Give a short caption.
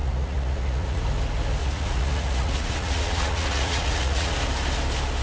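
A vehicle driving through floodwater, heard from inside the cab: its engine and running noise give a steady low hum.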